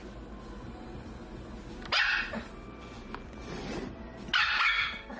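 Small Pomeranian puppy barking four times in short, high-pitched yaps: once about two seconds in, then three quick barks close together near the end.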